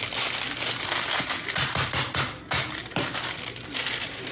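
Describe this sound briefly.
Spoon stirring and scraping through a cracker salad of crushed Ritz crackers and mayonnaise in a plastic bowl, making crackly crinkling clicks.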